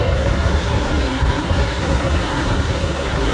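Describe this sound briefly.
Quadcopter fishing drone's propellers humming overhead as it comes back in to land, a steady whine that shifts slightly in pitch, with wind rumbling on the microphone.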